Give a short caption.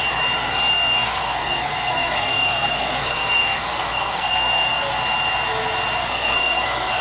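Growom hot air brush running.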